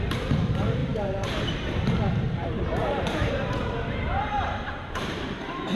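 Badminton rackets striking a shuttlecock with several sharp cracks, over background chatter and shoe noise echoing in a large sports hall.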